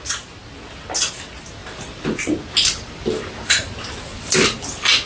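Metal spoon and chopsticks clinking and tapping against bowls while eating, about ten light, scattered clicks.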